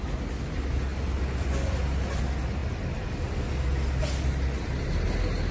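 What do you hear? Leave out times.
Buses running in the street: a steady, loud, low engine rumble.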